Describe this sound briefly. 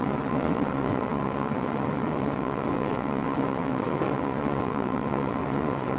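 R62A subway train running at steady speed along an elevated track, heard from inside the front of the car.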